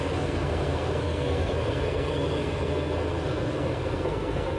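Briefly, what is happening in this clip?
Heavy diesel earthmoving machinery running steadily, with a deep engine drone and mechanical clatter.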